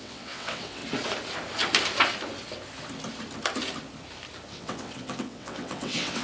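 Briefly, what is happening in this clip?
Sheets of paper rustling and being handled, with scattered small rustles and a few sharper clicks.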